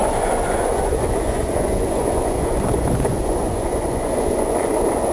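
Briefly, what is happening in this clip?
Longboard wheels rolling fast over pavement, a steady, even rolling noise.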